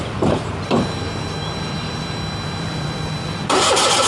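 A car door shuts with a sharp knock about a second in, followed by a low steady hum. Near the end, a car engine starts up loudly.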